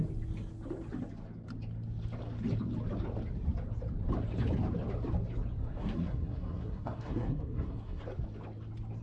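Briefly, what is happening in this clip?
A boat's motor idling with a steady low hum, while water splashes and slaps irregularly against the hull.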